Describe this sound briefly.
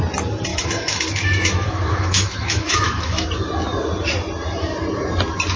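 Utility knife blade cutting and scraping at the rubber insulation of a vacuum cleaner's power cord, in short irregular scrapes and clicks, as the cord end is stripped to expose the wires for rejoining.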